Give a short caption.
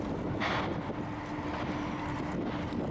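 Steady low engine hum of a large ship, most likely an Interislander ferry at the terminal, with wind rumbling on the microphone.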